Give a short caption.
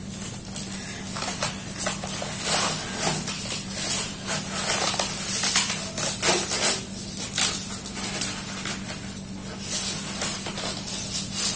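Hands crumbling and breaking off lumps of hardened dried cow dung from a cloth-wrapped pot, an irregular run of crackling, crunching and rustling of the cloth and paper.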